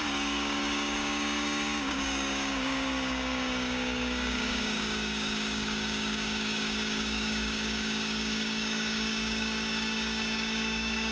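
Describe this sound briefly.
Aprilia Tuono V4 R's V4 engine running through a full titanium Akrapovic Evo exhaust with a carbon fibre silencer, heard from beside the silencer while riding.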